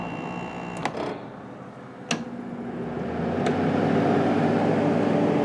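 A 5,000 BTU Kool King window air conditioner is being shut down at its rotary selector knob. The knob clicks sharply a few times, and the unit's running hum changes with the clicks: it drops after the first click, then builds up again after the second.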